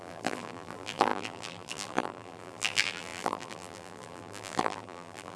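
Tennis rally on a hard court: a serve, then a string of sharp pops from racket strings hitting the ball and the ball bouncing, about one a second, over a faint hush from a quiet crowd.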